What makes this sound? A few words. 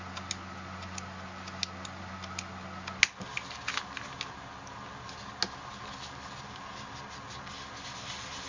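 sponge rubbing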